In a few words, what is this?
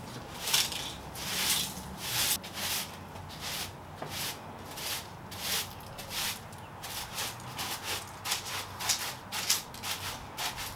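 broom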